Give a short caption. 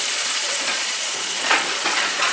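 Spice-rubbed chicken sizzling in a hot frying pan.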